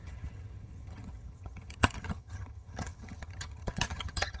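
A small cardboard box being opened: a blade cuts its clear plastic seal and the lid flap is pried up. Scattered sharp clicks, scratches and crackles of plastic and cardboard, with one about two seconds in and a quick cluster near the end.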